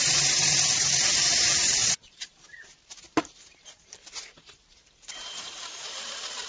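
Cordless drill running under load, its bit grinding into steel, for about three seconds before it cuts off abruptly. A few light ticks and one sharp click follow, then a small power tool starts up with a quieter steady whir near the end.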